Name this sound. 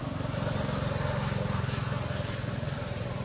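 vehicle engine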